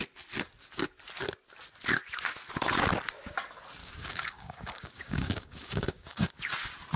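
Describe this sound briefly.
Dome-shaped pieces of ice being bitten and crunched between the teeth: a run of irregular crunches and chewing.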